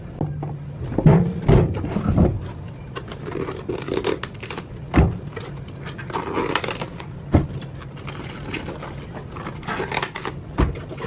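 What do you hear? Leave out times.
Washing up food at a stainless-steel kitchen sink: a plastic bag crinkling.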